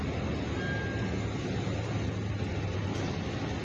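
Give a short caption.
Heard inside the cabin of a moving city bus: a steady low engine and drivetrain hum under even road and tyre noise.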